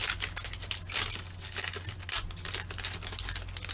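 Trading cards and clear plastic card sleeves rustling and crinkling in gloved hands, in a series of short irregular rustles and clicks, over a steady low hum.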